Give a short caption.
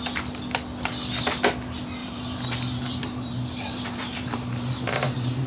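Birds chirping over the steady hum of an air-conditioning unit, with scattered short clicks and knocks as the folded electric scooter's stem is handled and raised.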